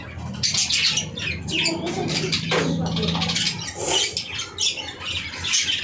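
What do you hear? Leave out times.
Budgerigars chirping and chattering, a quick, unbroken run of short high calls.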